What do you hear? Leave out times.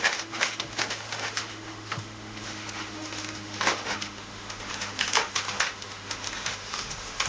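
An old wooden gate being wrenched apart and pried off its post with a bar: irregular cracks and knocks of wood, over a steady low hum from the recording.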